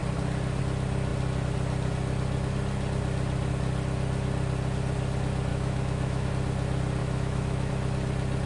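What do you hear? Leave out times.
Ford GPW jeep's four-cylinder flathead engine idling at a steady, even speed.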